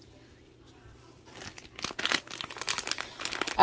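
Plastic wax-melt packaging crinkling as it is picked up and handled. It starts about one and a half seconds in as a run of irregular crackles that grows louder.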